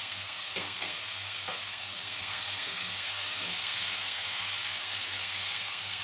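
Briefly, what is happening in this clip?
Chopped vegetables (long beans, onion, carrot and chillies) sizzling steadily in oil in a non-stick wok while a wooden spatula stirs and scrapes them.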